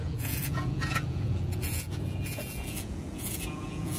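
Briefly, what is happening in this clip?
Stick (arc) welding on a steel muffler: the arc crackles and hisses in repeated short bursts as the rod is struck and run along the joint, over a steady low hum.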